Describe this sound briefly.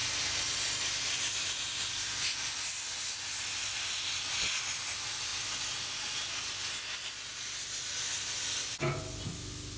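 Plasma cutter cutting through a steel gasifier drum.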